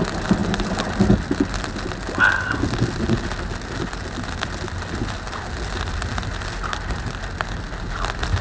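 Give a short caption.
Steady rain on a car's windshield while the car drives along a wet road, heard from inside the cabin.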